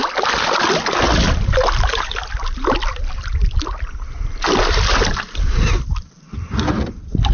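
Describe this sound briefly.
A hooked northern pike thrashing and splashing at the surface beside a kayak as it is reeled in, in repeated irregular bursts of splashing.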